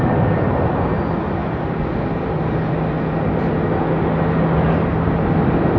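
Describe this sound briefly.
Jet airliner engines over a steady rush of wind and traffic noise.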